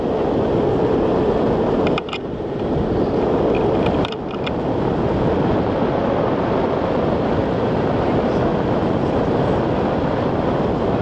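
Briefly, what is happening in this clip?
Steady rush of wind over the camera's microphone as a tandem paraglider flies.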